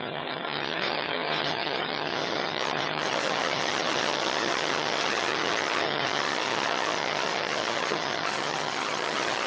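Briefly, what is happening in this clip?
Rushing river water flowing fast below a footbridge, a steady loud roar of water with no let-up.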